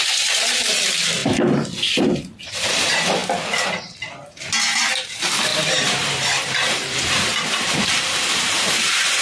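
Spoon stirring and scraping a dry snack mix in a plastic bowl, with a few sharp knocks about two seconds in. In the second half a plastic bag crinkles steadily as puffed rice pours from it into the bowl.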